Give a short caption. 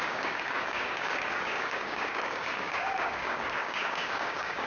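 Audience applauding.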